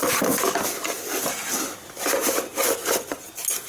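Handling noise as a compact gas stove with metal pot supports is pulled out of its hard plastic case: a run of short clicks, scrapes and light knocks of metal against plastic, with a cluster of clicks in the second half.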